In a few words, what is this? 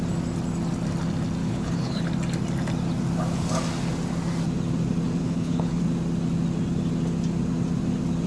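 engine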